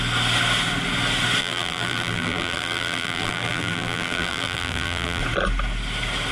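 Fishing boat's motor running steadily under a hiss of wind and water. About two-thirds of the way through there is a sharp double knock.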